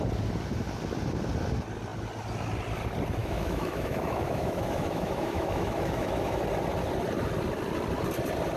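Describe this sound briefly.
Steady mechanical running noise of HVAC equipment.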